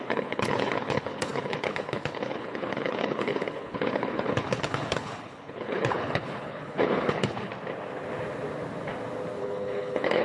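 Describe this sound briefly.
Fireworks display: aerial shells bursting in irregular succession with many sharp bangs over a constant crackling.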